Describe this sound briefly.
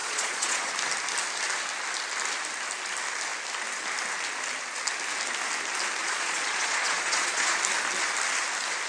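Audience applauding steadily, sustained clapping throughout, with a few faint whoops.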